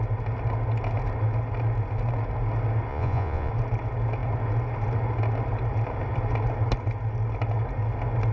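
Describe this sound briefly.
Wind buffeting a handlebar-mounted camera on a moving bicycle, a steady low rumble, with the hiss of the tyres on the road.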